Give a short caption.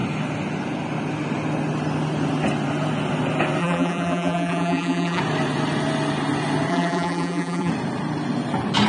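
Sumitomo SH350LHD excavator's diesel engine running steadily under load while digging and loading soil.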